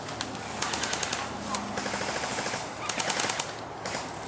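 Airsoft guns firing two short full-auto bursts of rapid clicking shots, about a second in and again about three seconds in.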